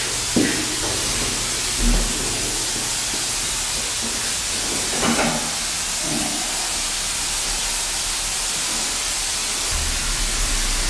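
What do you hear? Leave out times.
Handheld spray gun hissing steadily as it mists liquid disinfectant from a hose-fed tank, with a few light knocks scattered through.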